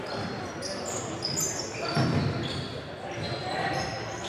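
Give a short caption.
Futsal game play in a large, echoing sports hall: the ball thudding off feet and the wooden floor amid players' shouts and calls.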